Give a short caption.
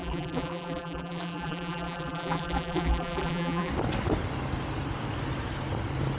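Road traffic: engines hum steadily at a low pitch while vehicles pass by.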